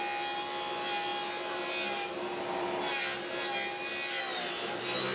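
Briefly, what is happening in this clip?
Table saw running with its blade cutting into a large wooden slab turned on a pivot jig.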